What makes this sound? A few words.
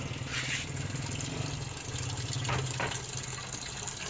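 washing machine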